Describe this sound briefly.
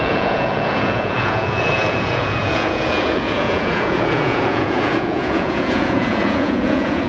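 Large jet airliner climbing out at takeoff power just after lift-off: loud, steady jet engine noise.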